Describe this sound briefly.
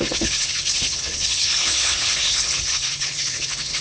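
Aerosol can of expanding-foam coil cleaner spraying through its injector nozzle into the fins of a heat pump coil.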